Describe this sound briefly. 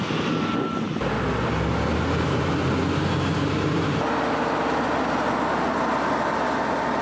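Diesel engines of heavy road-works machinery (wheel loader, excavator, dump trucks, road roller) running, with a reversing alarm beeping at intervals. The engine sound changes abruptly a few times.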